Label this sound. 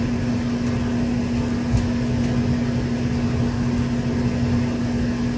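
hum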